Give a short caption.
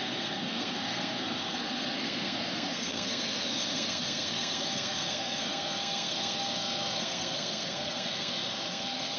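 Jet engines running on an airport apron.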